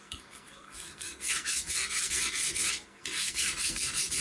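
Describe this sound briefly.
Water splashed onto a coarse whetstone.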